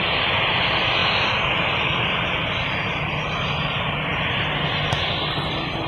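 Jet engines of a narrow-body twin-engine airliner on the runway, a steady rushing noise that swells slightly about half a second in.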